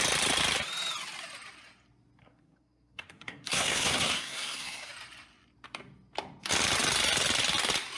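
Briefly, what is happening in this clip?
Cordless impact wrench hammering left-hand-threaded lug nuts loose on a truck wheel. It goes in five loud bursts.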